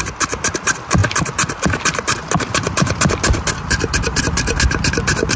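Rapid chopping with a knife on a wooden cutting board: a fast, uneven run of sharp knocks, several a second, some struck harder than others.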